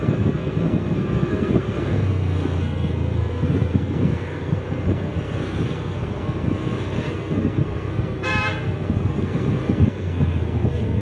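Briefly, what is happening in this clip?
Wind and road rumble from riding a two-wheeler through traffic, steady throughout.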